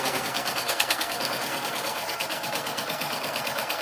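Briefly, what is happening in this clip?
Janome 780DX sewing machine stitching at a fast, even pace.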